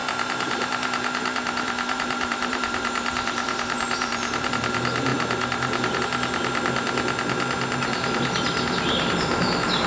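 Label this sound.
jet turbine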